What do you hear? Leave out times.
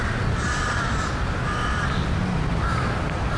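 A flock of birds calling together, many short rising and falling notes overlapping without a break, over a steady low rumble.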